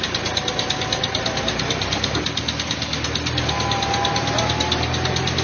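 Heavy diesel engine running with a fast, even knocking beat, getting louder about halfway in.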